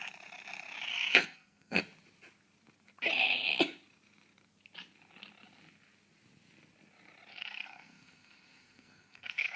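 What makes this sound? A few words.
cat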